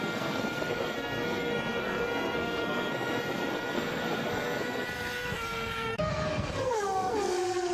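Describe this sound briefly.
Suzuki GSX-R1000 inline-four engine under hard acceleration. The revs climb with short dips at gear changes.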